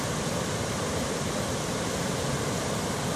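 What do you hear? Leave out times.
A mountain river in spate pouring over a rock ledge as a waterfall of white water: loud, steady rushing water.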